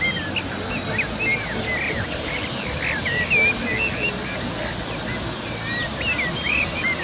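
Water rushing over a small rocky cascade in a stream, a steady rush, with birds calling throughout in short, curling notes.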